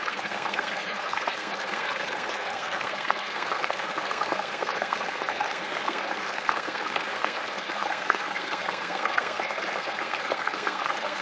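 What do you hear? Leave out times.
Small spring creek trickling and splashing over rocks in a small cascade, a steady, even babble of running water.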